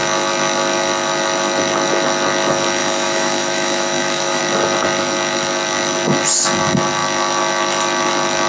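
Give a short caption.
Steady electrical hum and buzz on the recording, made of many fixed tones, typical of mains hum picked up by the microphone. A few short faint clicks break through.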